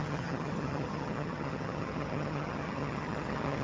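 High-powered torch running flat out, its flame jet making a steady rushing noise like a miniature jet engine.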